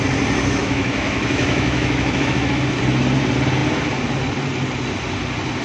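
A steady mechanical hum with an even rushing noise behind it, easing slightly in the second half.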